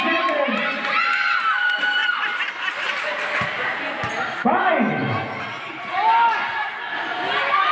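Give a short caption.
Spectators and players talking and shouting in a large roofed court, their voices echoing, with a basketball bouncing on the court floor during play.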